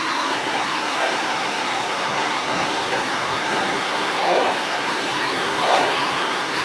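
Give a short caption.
CWD Biowarmer woodchip stoker boiler's blower fan and feed-auger gear motors running: a steady whir with a faint hum.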